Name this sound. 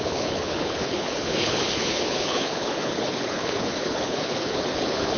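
river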